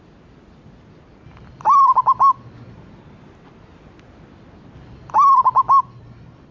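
Zebra dove (perkutut) calling twice, each call a quick run of about five short coos, the two calls about three and a half seconds apart.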